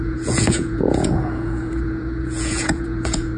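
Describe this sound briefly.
Trading cards being slid one at a time off a small stack held in the hand, giving a handful of short, sharp clicks and flicks. A steady low hum runs underneath.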